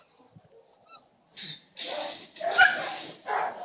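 A dog barking in a quick run of loud, harsh barks that begins about one and a half seconds in.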